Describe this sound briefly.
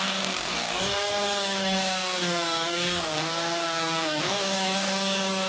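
Stihl chainsaw running and cutting through a sycamore log. Its engine pitch dips and wavers as the chain bites.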